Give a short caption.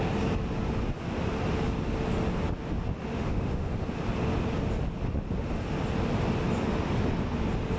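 Rough storm seas surging and breaking against an offshore oil platform, with strong wind buffeting the microphone: a loud, continuous rushing roar that swells and eases.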